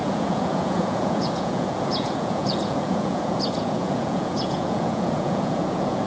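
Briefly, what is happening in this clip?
Steady rush of white water pouring out of the weir arches into the river.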